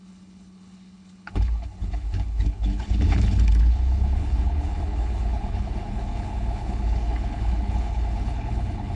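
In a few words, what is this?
aircraft engine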